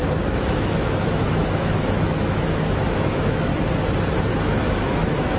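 Steady industrial noise of a robotic spray-painting booth: an even hiss with a low, steady hum underneath.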